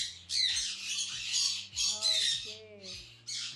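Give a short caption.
Sun conure screeching.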